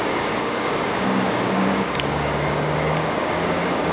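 Siemens Charger diesel-electric locomotive passing with its passenger train: a steady rumble of wheels on rail with the engine's low drone coming in about a second in and growing stronger after two seconds.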